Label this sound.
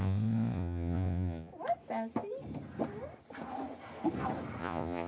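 cow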